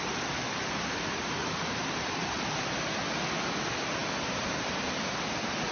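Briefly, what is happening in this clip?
Waterfall pouring over rocks into a pool: a loud, steady, unbroken rush of water.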